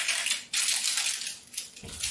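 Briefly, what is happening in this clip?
Plastic ramen soup sachets crinkling and tearing open, with scattered clicks and clinks of metal chopsticks against a metal pot as the soup is stirred.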